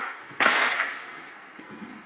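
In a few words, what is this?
ice hockey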